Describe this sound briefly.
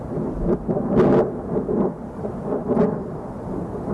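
Loud, gusting roar of wind around a fire tornado whirling through a scrub fire, buffeting the microphone, with a few sharper surges.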